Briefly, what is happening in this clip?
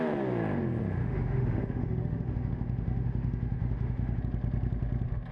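2001 Suzuki SV650S 90-degree V-twin with a Laser Duo-Tech titanium slip-on exhaust, standing still.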